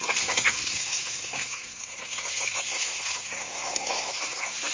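A flock of free-range hens clucking busily over freshly cut grass leaves, many short overlapping clucks, with the rustle of the leaves as the birds peck and tug at them.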